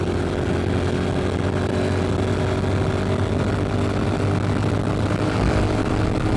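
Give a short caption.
Small single-cylinder four-stroke engine of a Chinese-made Honda Monkey replica motorcycle, running steadily while being ridden. Its pitch drifts slowly up and down as the speed changes.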